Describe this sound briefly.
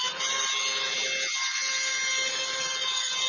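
Handheld rotary tool running at high speed with a steady whine, its small bit grinding against the steel of a pair of Channellock tongue-and-groove pliers to clean off rust and crud. The pitch sags slightly now and then as the bit is pressed into the work.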